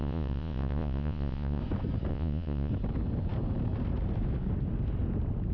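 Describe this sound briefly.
A motorcycle ridden at speed, with a heavy rush of wind and road noise.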